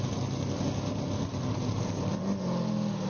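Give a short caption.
NASCAR stock car's V8 engine running at low speed with a lumpy idle.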